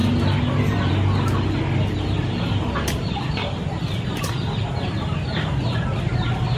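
Chickens clucking, with many short high falling calls, over a low steady hum; a few sharp clicks come about three and four seconds in.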